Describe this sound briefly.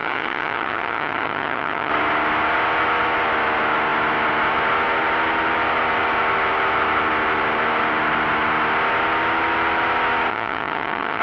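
Paramotor engine and propeller droning steadily in flight, its pitch drifting slightly up and down.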